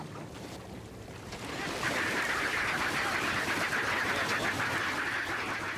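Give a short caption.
A packed flock of northern fulmars squabbling over fish scraps at a boat's side.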